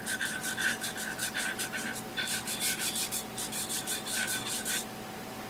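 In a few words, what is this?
paintbrush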